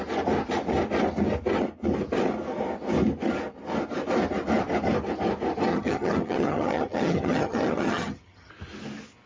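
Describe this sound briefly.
Double-bladed grout tool scraping back and forth in the seams of mahogany planking, raking out hardened seam putty in quick rasping strokes.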